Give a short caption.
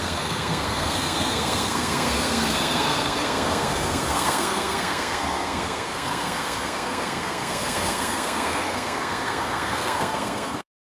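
City street traffic noise while a modern low-floor tram runs in along the tracks to the stop, with faint brief wheel squeals.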